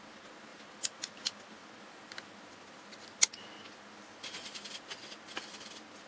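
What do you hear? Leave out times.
Irregular sharp clicks and taps, some in quick succession.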